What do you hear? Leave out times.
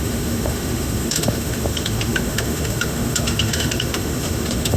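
A spoon clicking and scraping against a glass jar as Serrano chillies are scooped out and dropped into a steel pot.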